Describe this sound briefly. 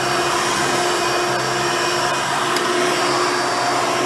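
Hoover Elite 350 upright vacuum with an upgraded 7-amp motor running steadily while being pushed over a rug. Its single-row bristle brush roll is working the carpet pile.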